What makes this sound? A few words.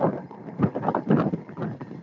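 wind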